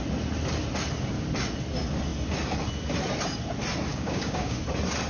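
Blue Ridge Scenic Railway passenger coaches rolling past: a steady rumble with repeated clicks a few times a second as the wheels cross rail joints, and a few brief faint wheel squeaks.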